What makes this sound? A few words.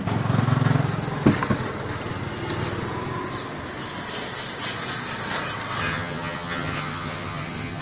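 scraping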